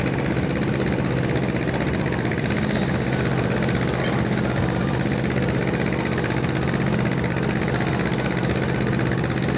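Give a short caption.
Antique John Deere two-cylinder tractor engine running steadily under load as the tractor pulls a weight-transfer sled at a slow crawl.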